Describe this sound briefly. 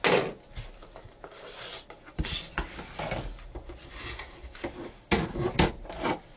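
Cardboard trading-card box being unwrapped and opened by hand: rustling and scraping.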